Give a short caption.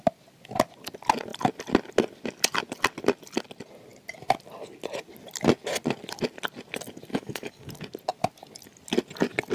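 Close-up chewing of soft clay eaten with chocolate spread.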